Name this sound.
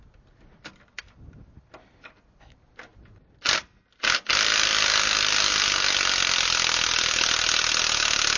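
power wrench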